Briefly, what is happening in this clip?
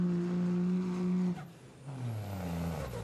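Street-class diesel pickup truck pulling a sled at full throttle with a steady, loud engine note.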